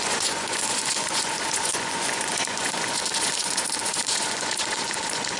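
Gloved fingers handling a small metal latch part covered in a wet, softened coating: faint, irregular sticky crackles and clicks.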